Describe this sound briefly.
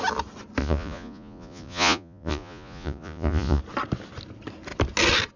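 Hands packing an item into a shipping package: cardboard and wrapping scraping and rustling, with scattered clicks and taps and several short, sharp rasps like tape being pulled.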